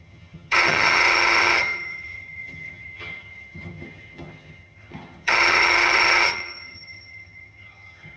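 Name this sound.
bell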